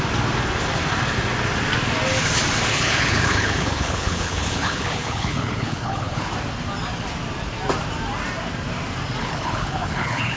Soundscapes > Urban
Pai Walking Street Market – Endless Waves of Motorbikes
Recorded at Pai Walking Street market, Thailand, around 5:30 PM. Numerous motorbikes continuously arrive to meet vendors for deliveries, forming an endless flow through the street. Within this dense traffic, voices of people working, rustling plastic bags as goods are packed, and occasional bird calls reveal the everyday rhythm of life inside the chaos.
motorbikes, market, field-recording